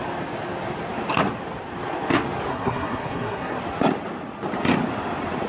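Aerial fireworks bursting: about six sharp bangs roughly a second apart, over steady background noise.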